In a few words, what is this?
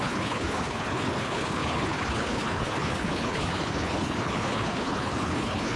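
stream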